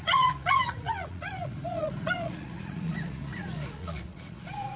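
Caged dogs whimpering and yipping: a quick run of short, high whines, several a second, with more than one dog calling at once near the start, over a steady low rumble.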